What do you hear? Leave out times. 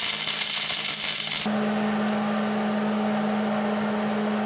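Wire-feed welder tack-welding steel pipe to a steel base plate.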